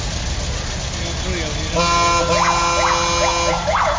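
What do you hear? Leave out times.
Vintage Volkswagen Beetles driving past in a street parade, with a steady low rumble of engines and traffic.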